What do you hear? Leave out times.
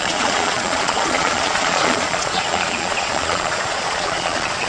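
Swift, muddy river current rushing in a steady wash, with water sloshing around a person wading waist-deep through it.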